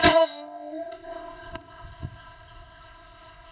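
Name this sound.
train horn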